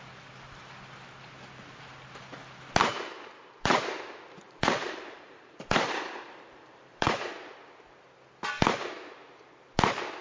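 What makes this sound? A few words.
gunshots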